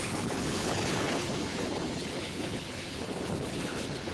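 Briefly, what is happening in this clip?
Freight cars rolling past close by: a steady rumble and rattle of steel wheels on the rail.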